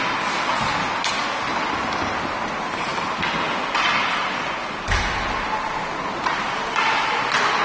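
Ice hockey rink during play: a steady hiss of skate blades on the ice, with several sharp clacks of hockey sticks and puck, one about four and a half seconds in carrying a deeper thud.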